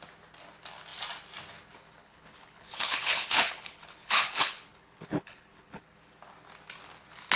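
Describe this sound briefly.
A cardboard shipping box being torn open by hand: cardboard crunching, tearing and rustling in several irregular bursts with sharp crackles.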